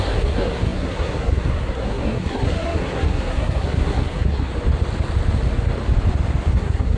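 COMAC C919 airliner's CFM LEAP-1C turbofans heard in flight, a steady rumble heavy in the low end, mixed with wind buffeting the microphone.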